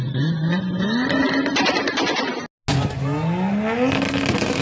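Toyota Supra Mk3 engine revving up and down, then climbing and holding at high revs while the tyres spin in a burnout. After a sudden cut, a Supra's revs climb and hold steady on a two-step launch limiter, with rapid pops and crackles from the exhaust.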